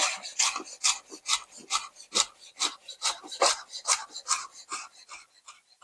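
Kitchen knife cutting firm vegetables on a cutting board: a steady run of short rasping slices, about two or three a second, that thins out near the end and closes with one sharper knock of the blade.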